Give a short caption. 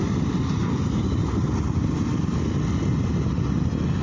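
Sany SY140 excavator's diesel engine droning steadily while it digs and loads, with a faint whine that rises and falls as the hydraulics work, under a heavy low rumble.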